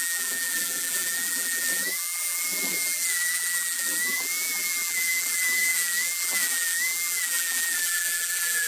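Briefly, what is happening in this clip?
Power tool with a thin cut-off disc cutting into a two-stroke motorcycle cylinder to open an extra intake port.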